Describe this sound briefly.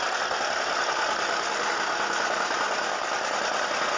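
Petrol vibratory rammer (jumping-jack tamper) running steadily with rapid, even strokes as its foot compacts the soil floor of a foundation pit.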